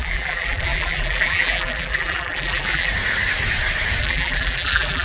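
Eurofighter Typhoon's twin EJ200 jet engines on landing approach: a steady rumble under a whine that falls slowly in pitch as the jet comes in over the runway.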